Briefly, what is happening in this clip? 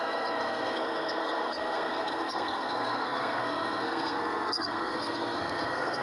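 Garden-scale model train running with a steady mechanical noise.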